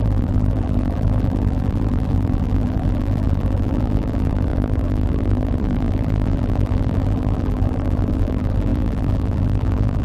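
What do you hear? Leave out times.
Robinson R22 helicopter's piston engine and main rotor running steadily at hover power while the helicopter hover-taxis, heard from inside the cockpit. A constant hum sits over a deep drone, with no change in pitch or level.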